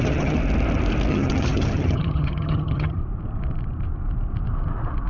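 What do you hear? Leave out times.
Electric mountainboard running fast on asphalt: a steady rush of wind on the microphone over the rumble of the wheels on the road.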